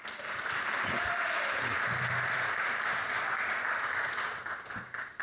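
Audience applauding: a steady spread of clapping that thins to a few last single claps near the end and stops.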